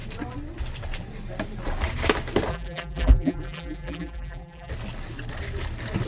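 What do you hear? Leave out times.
Foil-wrapped Bowman trading card packs crinkling and rustling as they are handled and lifted out of a cardboard box, with irregular crackles and soft knocks, over a low steady hum.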